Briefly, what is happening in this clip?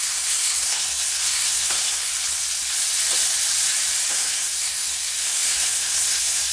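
Onions, garlic, dried red chillies and freshly added chopped tomatoes sizzling in hot oil in a metal kadai, stirred with a perforated metal spoon that scrapes the pan a few times.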